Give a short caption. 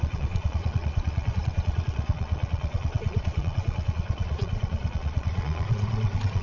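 Honda H'ness CB350's air-cooled single-cylinder engine thumping along at low speed on a rough dirt trail.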